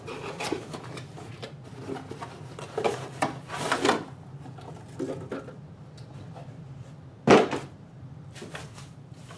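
Cardboard box and white protective wrapping being handled and rustled as a boxed part is unpacked, in irregular bursts, with one louder sharp handling noise about seven seconds in.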